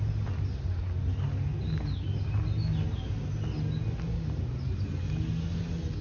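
City ambience: a steady low rumble of distant traffic, with a few short bird chirps about one and a half to two and a half seconds in.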